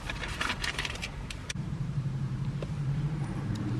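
Camaro ZL1's supercharged V8 idling with a steady low hum. There are a few sharp clicks and light knocks in the first couple of seconds as the camera is handled.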